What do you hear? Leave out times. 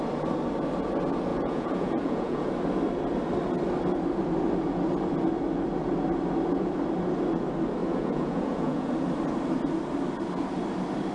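Ohmiya OC-18 centerless grinder running steadily, its 15 hp motor driving the grinding wheel and regulating wheel. It makes a loud, even machine hum with no breaks.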